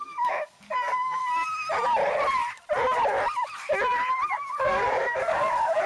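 A pack of coon-hunting hounds barking, bawling and whining over one another in excited, nearly continuous bursts, with a few short breaks.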